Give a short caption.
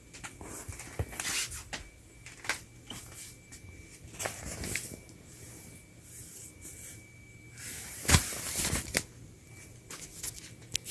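Scattered rustling, crinkling and soft knocks from a handled vinyl inflatable balloon dog and the bedding under it, brushed against by hand and phone.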